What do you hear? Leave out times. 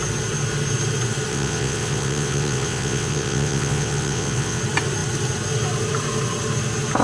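Electric mixer running steadily, beating soft butter, vanilla and sugar for a cake batter.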